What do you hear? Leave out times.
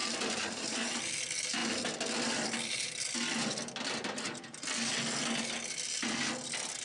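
Manual chain hoist being worked by its hand chain to lift a pickup bed.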